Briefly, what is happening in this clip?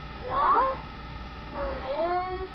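Three short, high-pitched wordless vocal sounds that slide in pitch.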